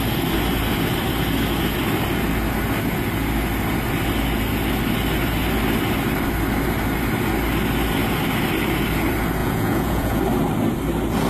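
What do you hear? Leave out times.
Ford Tri-Motor's three radial engines and propellers droning steadily in cruise, heard from inside the passenger cabin.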